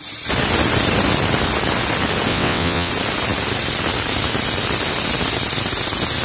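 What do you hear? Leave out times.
Aluminium stovetop pressure cooker whistling.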